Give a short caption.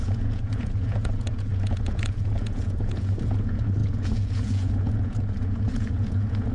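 Wind buffeting the microphone during a fast descent on a Merida One-Sixty full-suspension enduro mountain bike. The bike and tyres make many short clicks and rattles over rough ground throughout.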